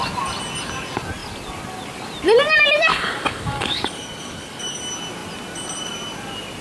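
A goat bleats once, a short quavering call about two and a half seconds in, over quiet outdoor background with a faint steady high tone.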